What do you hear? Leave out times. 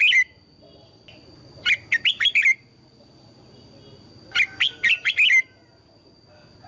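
Red-whiskered bulbul singing.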